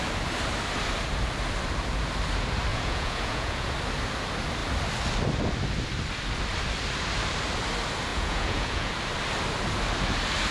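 Ocean surf breaking and washing against rocks below, with wind buffeting the microphone.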